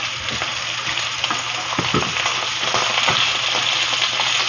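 Raw chicken pieces sizzling in hot oil with ginger in a wok, freshly added and being sautéed. A spatula stirs them, knocking against the pan a few times.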